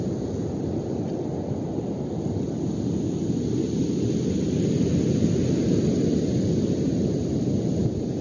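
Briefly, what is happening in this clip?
Storm surf on the sea: heavy waves breaking continuously.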